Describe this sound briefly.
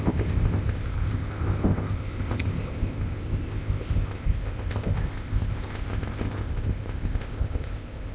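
Mountain bike rolling fast down a dry dirt trail.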